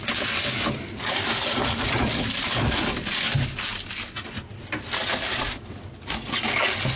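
Plastic packaging crinkling and rustling in irregular bursts as wrapped parts are handled, with a few sharp knocks.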